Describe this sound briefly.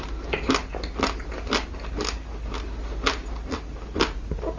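Close-miked biting and chewing of frozen ice cream bars.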